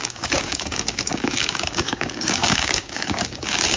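Shiny foil gift-wrapping paper being crinkled and torn by hand as a present is unwrapped, a rapid, continuous crackle.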